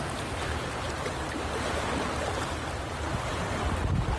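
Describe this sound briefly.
Small choppy lake waves lapping and splashing against a rocky shoreline.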